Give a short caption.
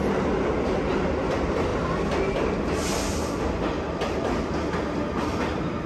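Pullman-Standard R46 subway train pulling out of an underground station, its wheels clacking over rail joints as the cars pass and its rumble slowly fading as it leaves.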